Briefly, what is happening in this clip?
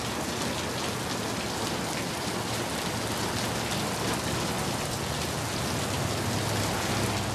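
Steady rain falling and pattering on pavement and parked cars.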